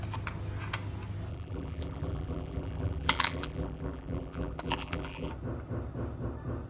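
A few faint clinks and taps of kitchen utensils and dishes being handled, the clearest about three seconds in, over a steady low hum.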